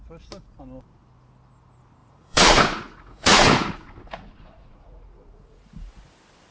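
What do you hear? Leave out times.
Five shotgun shots at wood pigeons.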